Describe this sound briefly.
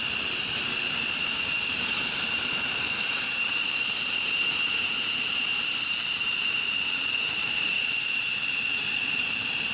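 F-15 fighter's twin jet engines running at low power as it taxis, a loud steady high-pitched whine over a constant roar.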